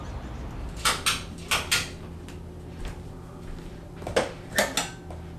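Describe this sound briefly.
Outdoor ambience with a steady low rumble and faint bird chirps.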